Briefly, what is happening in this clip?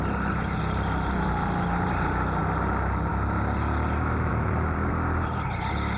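Go-kart engine running under way, heard from on board, its revs rising and falling as the kart is driven round the track.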